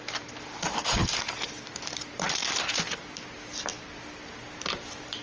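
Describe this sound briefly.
Graphite pencil writing on paper, a faint scratching.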